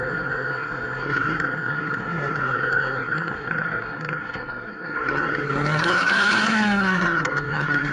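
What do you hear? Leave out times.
A motorcycle engine running in slow traffic.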